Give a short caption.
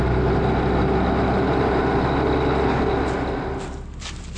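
Tractor diesel engine, a Case IH 1455, running steadily at working speed, heard from inside the cab.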